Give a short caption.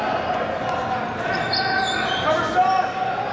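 Rubber dodgeballs bouncing and smacking on a hardwood gym floor while players shout calls, echoing in a large gym.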